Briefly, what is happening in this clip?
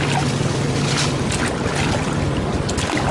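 Splashes and scrapes of a hoe working the mud in shallow ditch water, over a steady low hum.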